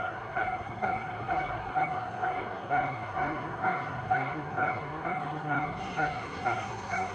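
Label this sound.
level crossing bell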